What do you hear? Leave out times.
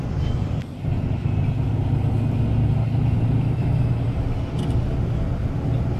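Steady engine and road noise of a moving vehicle heard from a passenger's seat by an open window.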